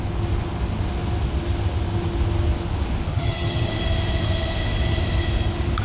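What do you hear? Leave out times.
Steady low wind rumble on the microphone at a railway platform.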